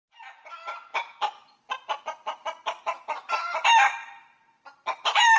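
A chicken clucking in a quick run of short calls, about four or five a second, broken by two louder, drawn-out calls about three and a half and five seconds in.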